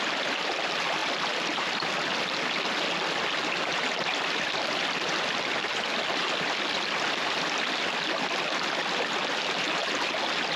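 Small creek running over rocks, a steady rush and trickle of water, with a single faint click about two seconds in.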